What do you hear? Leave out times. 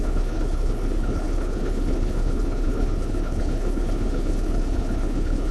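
Car engine idling, a steady hum heard from inside the cabin.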